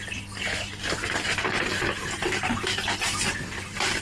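Packaging being handled: irregular rustling and crinkling with scattered small clicks, and one sharper tap about four seconds in.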